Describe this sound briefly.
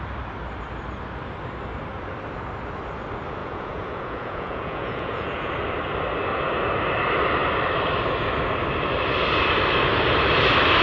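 Boeing 787-9 airliner on final approach passing low overhead, its GEnx turbofan engines at approach power.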